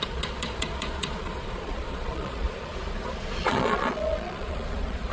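A paintbrush clattering against small paint pots: a few light clicks in the first second or so, then two louder knocks about a second and a half apart near the end, over a steady low hum.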